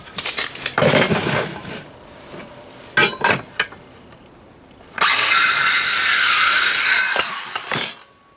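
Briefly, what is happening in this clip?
Ryobi cordless circular saw cutting through a wooden frame board.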